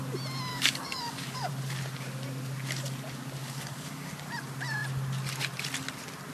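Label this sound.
puppy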